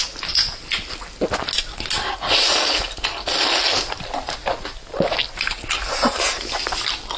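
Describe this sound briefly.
Close-miked mukbang eating: a person slurping wide noodles and chewing, with many small wet clicks and smacks.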